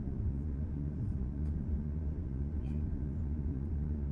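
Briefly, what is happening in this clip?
Steady cabin noise of a Boeing 737 airliner on approach: a deep, even rumble of engines and airflow heard inside the cabin.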